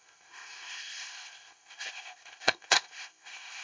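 Handling noise on a handheld camcorder's body: soft rubbing, then two sharp clicks about a quarter second apart from its buttons being pressed as it is switched into infrared night-vision mode.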